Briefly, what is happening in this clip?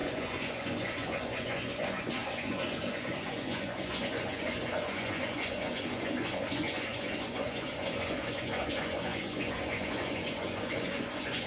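Steady rush of running water, an even hiss that neither rises nor falls.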